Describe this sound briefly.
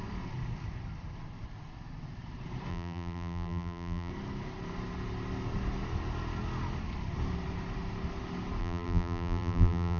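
Riding on a motorcycle: steady engine and road rumble, with a vehicle horn tooting briefly a few times.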